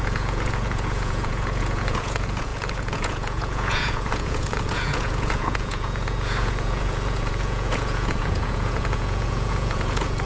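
Motorcycle engine running steadily as the bike rides along a bumpy dirt trail, with scattered short knocks and rattles.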